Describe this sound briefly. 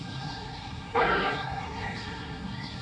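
Crows cawing over a steady background hiss.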